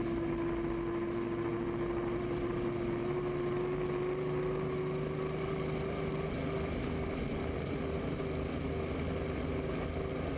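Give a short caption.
Rolls-Royce Griffon V12 aircraft engine of the 1980 Miss Budweiser unlimited hydroplane running at speed, heard from onboard over the rush of wind and water.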